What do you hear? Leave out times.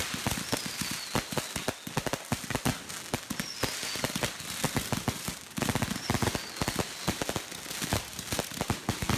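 Fireworks fired from the ground at close range, going off in a dense run of sharp pops and crackles.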